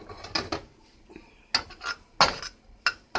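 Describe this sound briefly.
A cooking utensil knocking and scraping against a frying pan as sliced bell peppers are stirred: about a dozen sharp clacks at uneven intervals.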